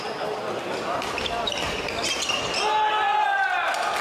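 A badminton doubles rally on an indoor court: sharp racket hits on the shuttlecock and shoe squeaks on the court floor, then players' voices near the end as the point is won.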